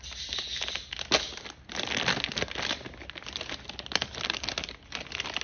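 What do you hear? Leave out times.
Clear plastic bag crinkling and rustling as an audio interface is handled and unwrapped from it, with scattered sharp handling clicks.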